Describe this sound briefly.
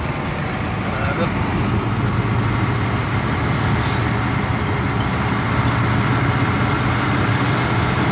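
Engine and road noise of a moving vehicle heard from inside it.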